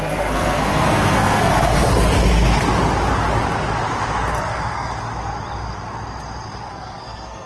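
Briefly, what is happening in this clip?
A motor vehicle drives past.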